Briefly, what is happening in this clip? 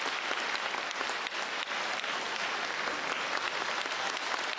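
A concert audience applauding steadily and without a break.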